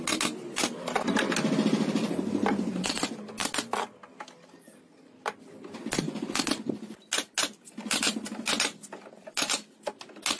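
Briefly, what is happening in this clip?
Pneumatic nail gun firing nails into wooden boards: sharp snapping shots, often several in quick succession, separated by short pauses.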